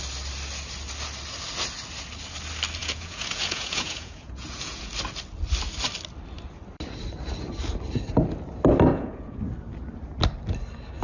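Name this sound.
rolling pin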